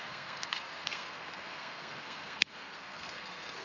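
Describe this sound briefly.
Steady rush of river water with a campfire crackling, and scattered sharp pops and knocks as the burning wood is prodded with a long stick.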